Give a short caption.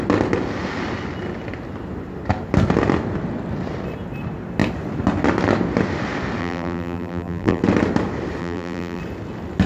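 Fireworks display.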